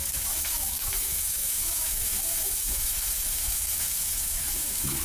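Sliced eggplant and sausages sizzling steadily on an electric hot plate, with a few light clicks of chopsticks against the food and plate.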